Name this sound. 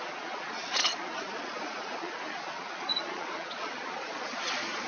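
camera shutter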